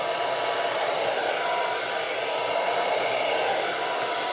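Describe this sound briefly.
Handheld hair dryer blowing continuously, a steady rush of air with a thin steady whine from its motor.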